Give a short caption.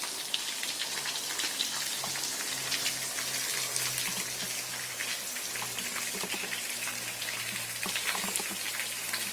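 Thin streams of a small woodland waterfall splashing steadily onto the rocks and water below, with many small drop impacts.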